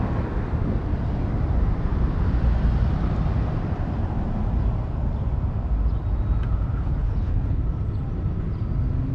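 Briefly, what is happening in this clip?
Heavy diesel tractor-trailer pulling a tanker.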